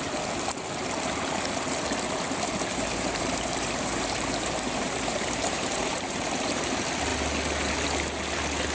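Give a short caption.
Steady rush of running water, as in the channels between flooded rice-paddy terraces, with a few low rumbles here and there.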